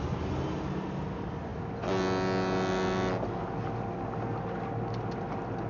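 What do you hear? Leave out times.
Low steady rumble of a tugboat's engine.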